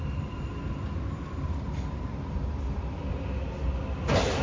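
Dubai Metro train running, heard from inside the cabin as a steady low rumble, with a faint whine that fades out within the first second. Near the end a sudden loud rush as an oncoming metro train passes alongside.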